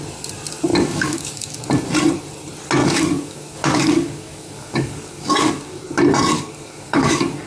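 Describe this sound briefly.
Chopped aromatics sizzling in hot oil in a steel wok, a steady hiss while they brown.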